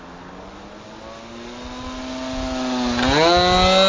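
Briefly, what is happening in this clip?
Radio-controlled model airplane's engine in flight.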